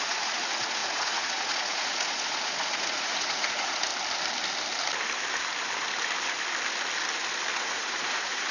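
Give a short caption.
Steady rushing of falling water from a man-made waterfall, an even hiss with no break.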